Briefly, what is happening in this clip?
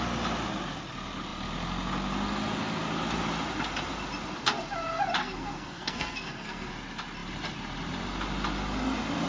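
JCB 3DX backhoe loader's diesel engine running under load and revving up and down several times as it works.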